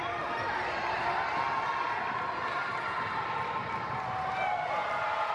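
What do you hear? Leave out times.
Basketballs bouncing on a hardwood gym court during a youth basketball game, amid a steady din of many overlapping voices from players and spectators, echoing in a large gym.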